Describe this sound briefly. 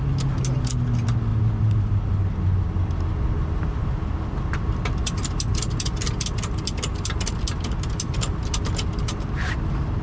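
Tow truck engine running steadily.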